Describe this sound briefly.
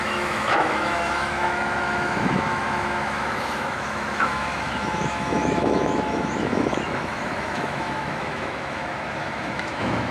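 Komatsu PC130 hydraulic excavator running steadily under load with a whine from its hydraulics, while its bucket loads dirt and rocks into a dump truck's steel bed, giving sharp clanks and knocks at intervals.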